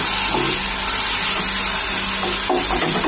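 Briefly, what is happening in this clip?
Ginger-garlic paste and browned onions frying in hot oil in a nonstick pan, sizzling steadily.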